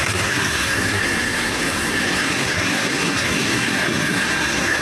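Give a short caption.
Model train running on a model railway layout, a steady electric motor whine over the rumble of its wheels on the track.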